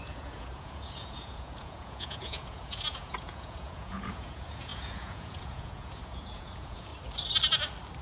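Lambs bleating faintly, twice: short trembling calls, the second a little after the first and about as loud.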